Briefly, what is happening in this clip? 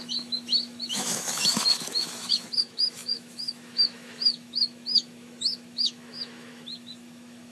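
Newly hatched Black Copper Marans chicks peeping.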